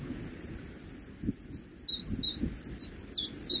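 A small bird chirping, a run of short high notes each dropping sharply in pitch, about two a second, beginning about one and a half seconds in. A low uneven rumble with a few soft thumps runs underneath.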